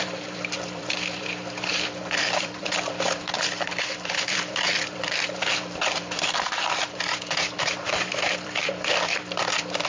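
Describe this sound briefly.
Water running through an underflow sluice trap over a steady low hum, while a spoon scrapes and knocks in a bowl, dumping sand, black sand and gravel into the trap.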